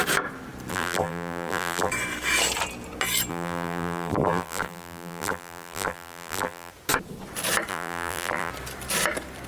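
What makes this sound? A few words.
cat, knife chopping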